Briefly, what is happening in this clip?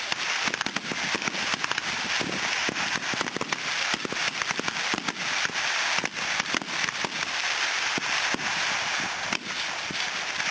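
Rapid, overlapping rifle fire from a long line of vintage military sniper rifles firing at once, a continuous crackle of shots.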